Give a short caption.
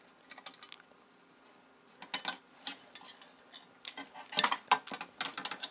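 Irregular light metallic clicks and clinks of small hand tools and screw hardware knocking against a metal 3D-printer heated bed as a bolt and nut are worked by hand.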